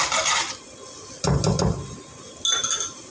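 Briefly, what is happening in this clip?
Metal wire whisk beating dry milk powder into hot milk in a pan.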